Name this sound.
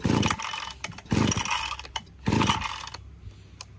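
pull starter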